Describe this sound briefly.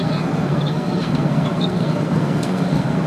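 Young chickens peeping faintly: a dozen or so short high peeps, scattered irregularly, over a faint steady low hum.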